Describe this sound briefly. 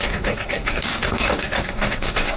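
Irregular light clicks and taps of small makeup items being handled and moved about.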